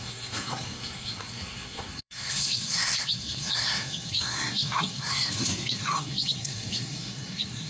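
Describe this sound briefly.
A brood of young chicks peeping constantly in short rising chirps, with a mother hen clucking low among them.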